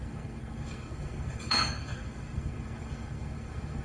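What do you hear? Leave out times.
Bar tools and glassware handled while a lemon-peel garnish is cut and added to a cocktail.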